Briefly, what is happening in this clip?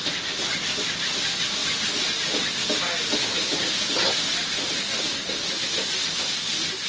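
Vegetable stir-fry hissing and sizzling steadily in a wok over high heat, with a few sharp clanks of the utensil against the pan.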